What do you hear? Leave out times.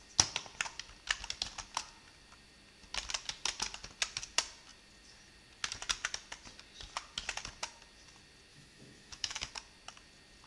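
Typing on a computer keyboard.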